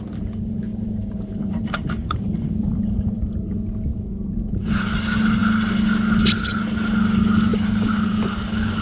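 A steady low hum under scattered clicks and knocks; about halfway in, a steady high whir starts and holds as a fishing reel is cranked, bringing in a small hooked fish.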